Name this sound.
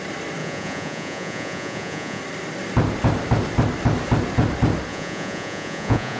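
TV static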